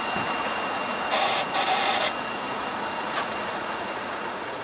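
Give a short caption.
Freight train cars rolling past close by.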